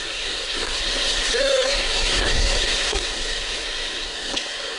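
Water rushing through an enclosed plastic tube water slide as a rider slides down it, with knocks and bumps against the tube walls, loudest about halfway. Near the end the rider shoots out into the splash-down runout pool.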